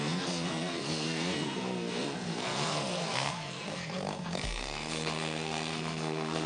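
Motocross dirt bike engine revving, its pitch rising and falling again and again under the throttle, then held at a steady pitch for the last couple of seconds.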